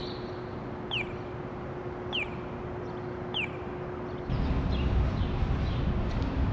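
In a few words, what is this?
chirp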